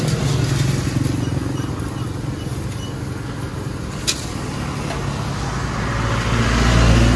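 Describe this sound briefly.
Busy street ambience: vehicle engines run steadily under background voices.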